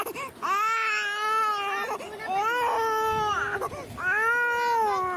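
Infant crying: a run of about four long, high-pitched cries, each a second or more long, with short gasps for breath between them.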